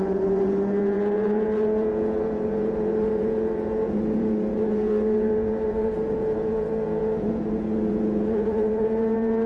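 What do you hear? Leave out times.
Honda CBR600RR's inline-four engine running through an aftermarket LeoVince exhaust under riding load, its note slowly rising and falling with the throttle.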